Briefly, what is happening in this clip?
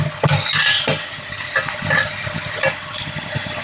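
Kachoris deep-frying in oil in a steel kadhai, a faint crackle with scattered small clicks and scrapes of a metal spoon against the pan as they are turned.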